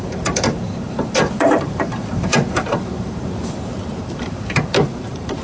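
Several sharp metallic clicks and taps, the loudest about one and a half seconds in, as the A/C valve core replacement tool is fitted and threaded onto the truck's A/C service port, over a steady low hum.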